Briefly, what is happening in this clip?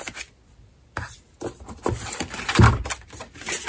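Hands unpacking a wooden watch box, lifting its lid and flipping up a paper booklet and card: scattered rustles, paper crinkling and light knocks.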